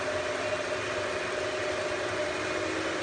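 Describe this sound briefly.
A steady mechanical hum with a constant mid-pitched tone over even noise, unchanging throughout.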